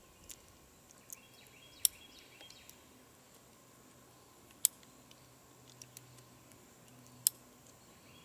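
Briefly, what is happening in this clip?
Heritage Arms .22 LR single-action revolver being loaded by hand with the hammer at its first (loading) click.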